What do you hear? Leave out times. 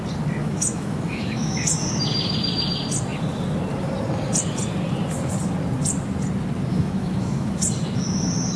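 Birds chirping.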